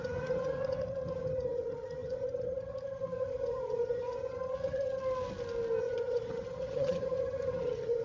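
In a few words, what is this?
warning siren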